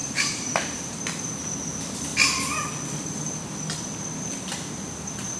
Cremorne, NSW, Australia - Hunt's Lookout Bats at Midnight
Bats making a racket in a small reserve in a residential area of Cremorne..the percussive sounds are their droppings/fruit etc falling to the ground from the treetops... DPA 4060 pair into Earthling Designs (custom) preamps, Zoom H6.. slight EQ roll off to remove some city rumble
Cremorne Point NSW, Australia, January 2017